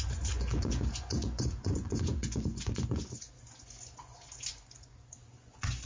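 Ground pork, onion and carrot filling being kneaded by hand in a stainless steel bowl, in quick irregular strokes that stop about three seconds in. About five and a half seconds in, a single sharp tap as a hand presses plastic wrap onto a wooden cutting board.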